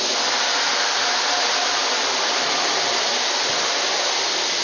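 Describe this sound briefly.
Paint being sprayed.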